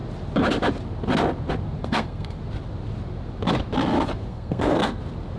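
A series of short scraping strokes in irregular groups, over a steady low rumble.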